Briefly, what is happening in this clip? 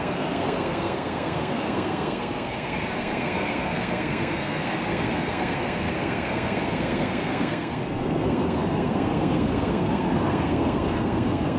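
Steady jet engine roar of airliners climbing out after takeoff.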